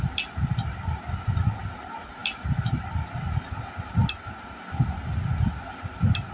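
Close-up chewing and mouth sounds of a person eating, in soft irregular low bursts, with a sharp click about every two seconds.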